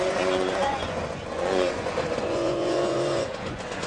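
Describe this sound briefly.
Engines of a slow convoy of small cars and motor scooters in traffic, their tones rising and falling.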